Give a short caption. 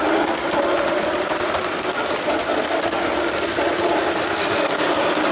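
Freight cars of a Lionel O-gauge model train rolling past on three-rail track, wheels clicking rapidly over the rails with a steady rumble.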